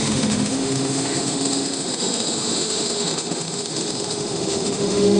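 Stick (shielded metal arc) welding arc crackling and hissing steadily as a bead is run along a steel truck front axle beam. A louder low hum joins in about four and a half seconds in.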